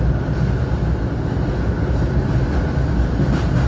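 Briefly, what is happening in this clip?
Interior of a moving passenger train: a steady low rumble of wheels running on the track.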